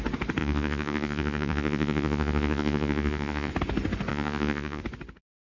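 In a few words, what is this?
helicopter rotor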